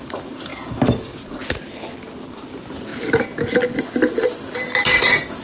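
Kitchen dishes and utensils clinking and knocking: a single knock about half a second in, a run of light clinks with a faint ring around the middle, and a louder clatter near the end.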